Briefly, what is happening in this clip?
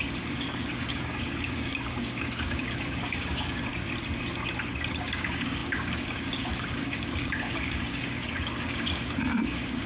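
Reef aquarium water circulating: a steady low pump hum under a light trickle with scattered small drips.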